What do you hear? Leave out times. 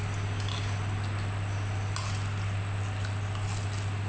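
Spoon and fork clinking and scraping on a ceramic plate of instant fried noodles, with soft eating sounds between, over a steady low hum.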